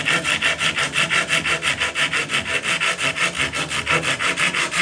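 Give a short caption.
Tajima Japanese-style handsaw cutting across a thin plywood board, with steady, rapid back-and-forth rasping strokes and no pause.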